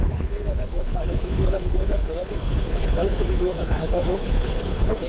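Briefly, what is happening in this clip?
KTM Duke 200 motorcycle on the move, its engine and heavy wind buffeting on the microphone making a steady low rumble.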